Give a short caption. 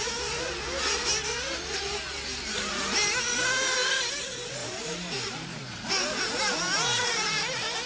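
Several radio-controlled off-road buggies racing on a dirt track, their motors whining and rising and falling in pitch as they speed up and slow down.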